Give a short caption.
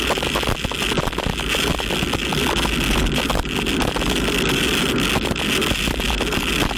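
Steady rush of wind over a bike-mounted camera's microphone and road-bike tyres hissing on a wet road at about 40 km/h, unbroken throughout.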